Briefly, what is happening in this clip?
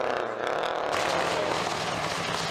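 Rally cars passing one after another on a wet asphalt stage, their engines revving hard up through the gears: each climbing note breaks off at a gearshift and starts again lower.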